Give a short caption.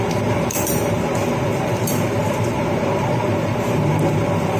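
Metal surgical instruments, scissors and artery forceps, clicking and clinking in a handful of sharp, scattered clicks as the umbilical cord is cut between its clamps, over a steady background hum.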